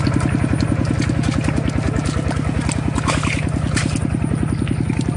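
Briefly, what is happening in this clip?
A small engine runs steadily with a fast, even beat throughout, with scattered light splashes and squelches of hands working wet mud and water over it.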